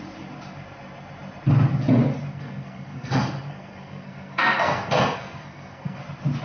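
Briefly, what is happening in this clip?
Kitchen clatter: scattered knocks and bumps of items being handled and set down on a counter.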